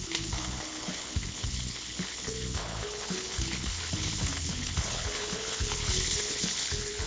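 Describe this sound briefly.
A piece of London broil beef searing in hot oil and butter in a cast iron skillet, sizzling steadily as it is browned on its edge.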